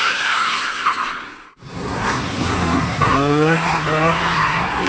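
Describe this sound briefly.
Car engine revved hard with wheels spinning, the revs climbing, dropping and climbing again several times and held high for long stretches: a stuck car trying to pull free.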